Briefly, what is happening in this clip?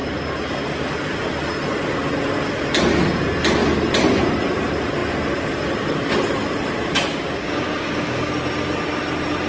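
Steady din of running machine-shop machinery, broken by sharp metal clanks and knocks as a steel shaft hanging from an overhead crane is moved and set down into a machine's chuck.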